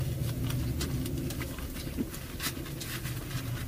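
A person chewing a bite of a soft bread roll with sausages, close to the microphone: soft wet mouth sounds and faint clicks over a steady low hum.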